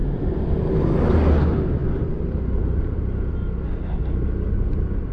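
Riding noise on a scooter: steady wind rush over the microphone and a low engine hum. About a second in, a louder rush swells and fades as an oncoming truck passes.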